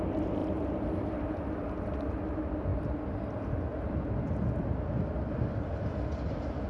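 Steady hum and deep rumble of traffic crossing the steel deck of the 25 de Abril suspension bridge overhead, a constant droning tone over the low rumble.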